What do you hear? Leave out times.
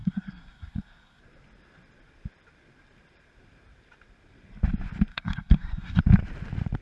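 Rushing whitewater and paddle strokes around an inflatable raft.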